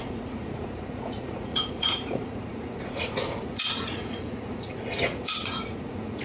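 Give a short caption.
Metal spoon clinking and scraping against a small ceramic bowl while eating from it.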